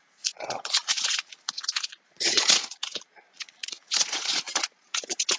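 A clear plastic bag holding a stack of trading cards crinkling in several short spells as hands open it and work the cards loose.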